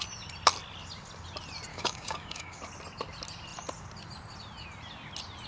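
Short clicks and knocks of metal fittings and the wooden gun carriage being handled during assembly, with one sharp knock near the start standing out. A bird gives repeated falling calls in the background.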